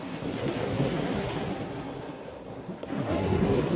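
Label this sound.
ocean surf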